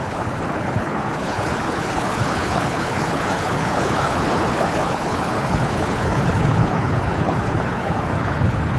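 Steady outdoor rushing of wind and surf, swelling a little about six and a half seconds in, with a brief high chirp near the end.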